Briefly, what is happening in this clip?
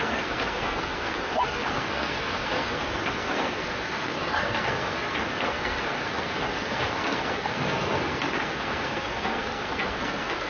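Steady background noise like a patter.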